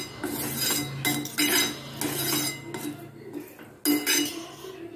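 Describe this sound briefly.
Metal spatula scraping and clinking against a metal kadai as cooked rice is tossed and stirred, in repeated irregular strokes.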